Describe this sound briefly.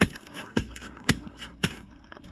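Rubber soles of Nike Air Force 1 Mid sneakers grinding and stepping on mashed bananas on concrete, a wet crunching and crackling.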